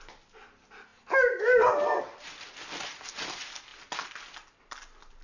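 Alaskan malamute giving one loud, wavering bark about a second in, lasting under a second, followed by hissy noise with scattered clicks.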